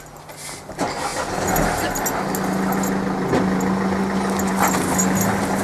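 A car engine starts about a second in and then runs at a steady idle, a constant low hum.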